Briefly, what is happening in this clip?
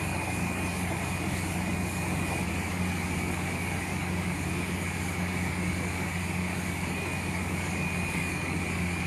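Truck-mounted borewell drilling rig running steadily: its engine hums, with a steady high whine, and the compressed air rushes as it blows water and cuttings up out of the bore.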